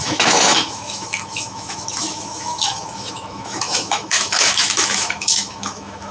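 A fork scraping and clicking in an aluminium foil tray of lasagna, with small mouth sounds of eating close to a clip-on microphone. A brief burst of noise comes just after the start, and the clicks and scrapes are busiest about four to five and a half seconds in.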